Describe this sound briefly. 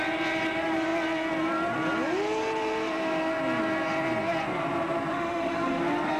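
Racing powerboat engines running at high revs, a steady high-pitched drone.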